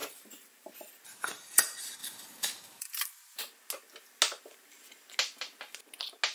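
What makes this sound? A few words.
handling noise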